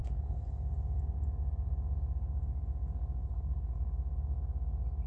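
A steady low machine hum with a fast, even flutter and a faint steady tone above it, like a motor or pump running.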